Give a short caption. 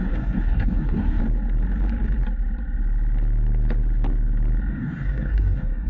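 2007 Yamaha Wolverine ATV engine running as the ATV pushes snow with a front-mounted plow blade.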